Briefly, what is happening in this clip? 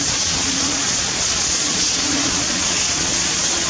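Heavy torrential rain pouring down, a steady dense hiss.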